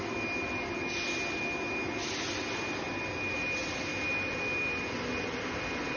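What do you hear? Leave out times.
Induction heat treatment line running: a steady machine noise with a constant high whine, and a few short knocks now and then as the bars travel over the conveyor rollers.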